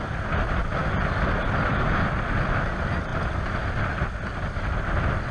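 A distant flock of snow geese calling as one steady massed chatter, with wind rumbling on the microphone.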